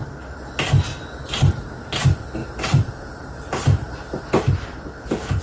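Knife chopping hot chili peppers (jalapeños, serranos and Thai chilies) on a cutting board: a steady run of about eight knocks, roughly one every two-thirds of a second.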